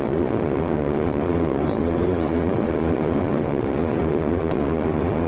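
Steady cabin noise of a jet airliner in flight: a loud, even rush of air and engine drone that does not change. A faint click sounds near the end.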